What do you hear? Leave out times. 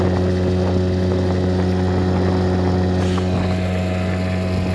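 Mercury 5 hp outboard motor running at speed at one steady pitch, driving an inflatable boat across the river.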